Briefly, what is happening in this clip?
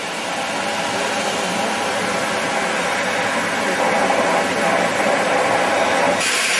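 NSB class 7a steam locomotive, built 1892, heard from its footplate as it runs slowly.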